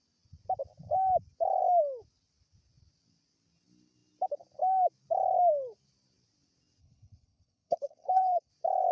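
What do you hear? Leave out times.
Spotted dove cooing.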